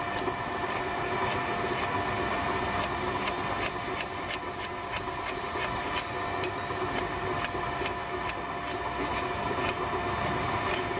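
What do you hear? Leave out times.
Electric winch running, its motor and reduction gearbox giving a steady whine of several held tones while the drum spools steel wire rope on, with a dense run of small clicks as the rope winds.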